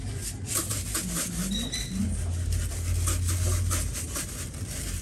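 Coarse garlic salt being shaken from a shaker bottle onto raw beef ribs: a series of soft, crisp rattling shakes, faint under a low background hum.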